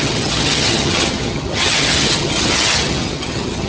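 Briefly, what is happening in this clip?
Thin plastic aprons rustling in several soft swishes as their ties are pulled and knotted.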